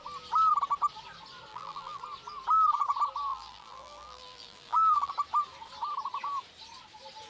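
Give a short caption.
A local Indonesian zebra dove (perkutut) singing: repeated phrases of rapid staccato coos.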